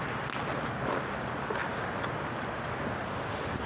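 Steady outdoor background noise with distant road traffic, and one sharp leather smack about half a second in, which is a baseball landing in a pitcher's glove on the return throw.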